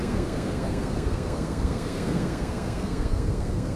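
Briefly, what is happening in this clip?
Small waves washing up and draining back over a sandy beach, mixed with wind buffeting the microphone: a steady, deep rushing noise.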